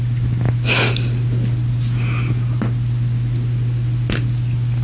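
A tabby cat nosing at pieces of graham cracker: a soft sniff about a second in, then two sharp clicks, the second louder, over a steady low hum.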